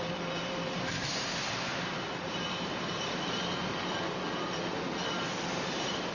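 Sheet-steel coil processing line running: steady machinery noise of rollers feeding steel sheet, over a constant hum, with a single sharp clank about a second in.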